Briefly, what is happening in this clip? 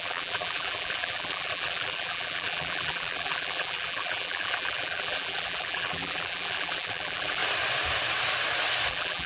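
Sauce sizzling in a hot pan of fried chicken and broccoli: a loud, steady hiss.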